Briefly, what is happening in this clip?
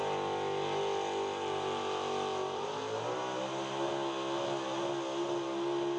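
Pro Stock 4x4 pulling truck's engine at full throttle hauling the pulling sled.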